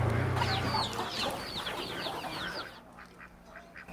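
High, quick, falling chirps of small birds or chicks, about a dozen in a row over two seconds. They play over the low steady hum of a small motorbike engine, which fades out about a second in.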